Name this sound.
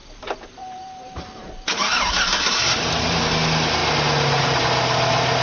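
truck engine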